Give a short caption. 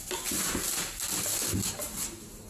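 Handling noise from a plastic thermal receipt printer being turned over and set down: rustling and scraping, a sharp click.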